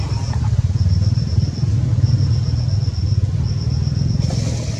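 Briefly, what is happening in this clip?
Low, steady engine-like rumble.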